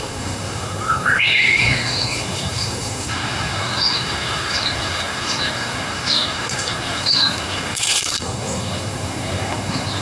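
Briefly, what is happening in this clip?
Wild birds giving scattered short calls and chirps over a faint outdoor hiss.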